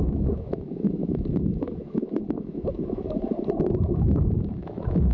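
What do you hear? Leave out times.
Muffled gurgling and sloshing of water close to the microphone.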